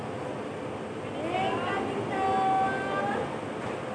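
Steady rumble of a bus terminal with an engine running. About halfway through, a drawn-out, high-pitched voice calls out, rising and then held for about a second.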